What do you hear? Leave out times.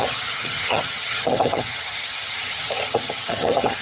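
Chicken, onions and chilli flakes frying in a wok with a steady sizzle, while a metal slotted spoon stirs and scrapes against the pan in irregular clusters of strokes.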